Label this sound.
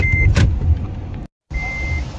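vehicle beeper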